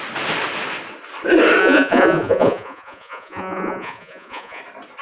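A dog barking several times in short bursts, loudest about one and a half seconds in, with a weaker bark near four seconds. Before that comes the rustle of a large TV's plastic wrapping being handled.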